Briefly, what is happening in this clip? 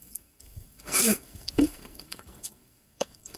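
Sparse handling noises of a graphics card being let go of on a desk mat.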